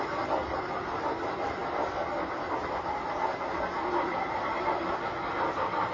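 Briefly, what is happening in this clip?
Tinplate model trains running on metal track.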